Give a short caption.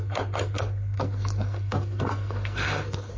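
Plastic clicks and knocks from a Hoover Whirlwind cylinder vacuum cleaner being handled, switched off, with its body and power lead knocked about.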